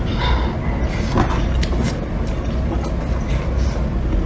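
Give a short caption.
Chopsticks clicking against a small bowl.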